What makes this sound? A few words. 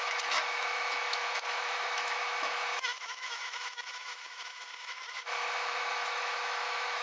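MIG welder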